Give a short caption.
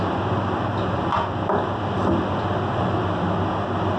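Steady low background hum while thick chocolate cream is poured through a metal strainer.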